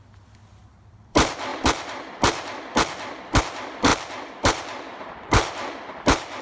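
A Glock 19 Gen 4 9mm pistol firing a string of ten shots, mostly about two a second, with a slightly longer gap before the last three. Each shot trails off in a short echo.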